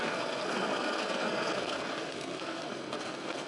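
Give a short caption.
Shielded metal arc (stick) welding with a 1/8-inch E6010 electrode at about 80 amps, running the root pass on 6-inch schedule 40 steel pipe.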